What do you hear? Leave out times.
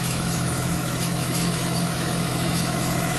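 John Deere 5105 tractor's 40 hp three-cylinder diesel engine running steadily under load while pulling a potato planter.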